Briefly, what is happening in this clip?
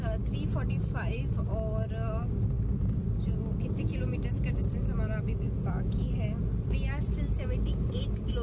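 Steady road and engine rumble inside a moving car's cabin, loud throughout, with voices talking over it now and then.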